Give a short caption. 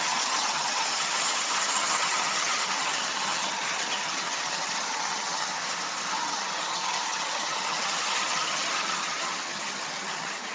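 Marx tinplate toy diesel trains running on their track: a steady mechanical whir of motors and wheels that grows louder and softer as the trains pass close by.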